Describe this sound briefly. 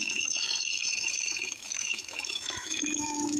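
Tap water pouring and splashing into a steel pot of rice while a hand swishes the grains to wash them.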